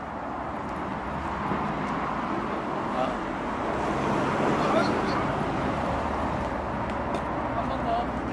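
Steady road traffic noise from a city street, with a few brief faint squeaks.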